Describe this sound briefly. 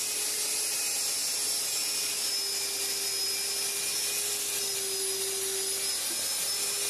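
Euroboor ECO.50S magnetic drill running with its brushed 1200 W motor whining steadily while an annular cutter bores into thick steel plate. The pitch sags briefly a few times as the cutter takes load.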